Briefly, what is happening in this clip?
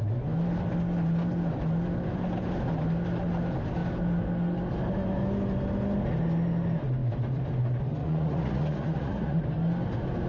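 Skoda Fabia Rally2 evo rally car's turbocharged four-cylinder engine at full stage pace, heard from inside the cabin: the revs climb and drop again and again through quick gear changes and lifts for corners, over constant road noise from the gravel.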